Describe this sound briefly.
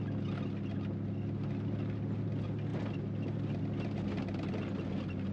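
Chevrolet Silverado pickup's engine droning steadily from inside the cab as it drives a rough gravel road, with scattered knocks and rattles from the rough surface.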